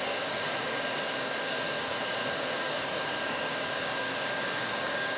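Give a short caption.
1800-watt hair dryer running at full power and full heat, a steady blowing rush with a motor whine.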